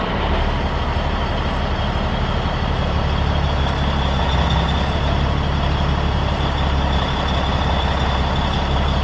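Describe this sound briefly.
Semi-truck diesel engine running steadily.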